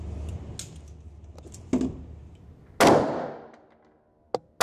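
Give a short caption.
Short-barreled AR-style rifle fired at an indoor range, each shot ringing off the concrete with a long echo.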